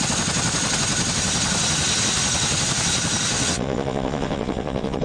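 Boeing CH-47 Chinook tandem-rotor helicopter running with its rotors turning, a dense steady noise with a thin high whine. About four seconds in, it cuts to a Chinook flying past with a rapid, even rotor chop.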